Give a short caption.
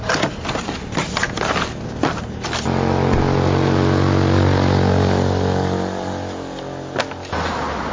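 Cardboard packaging and a pulp tray being handled and pulled open by hand, with many sharp clicks, rustles and scrapes.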